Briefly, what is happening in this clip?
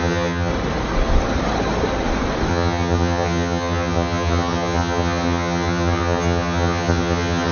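Steady rushing of a fast river, with irregular low rumbles of wind buffeting the microphone.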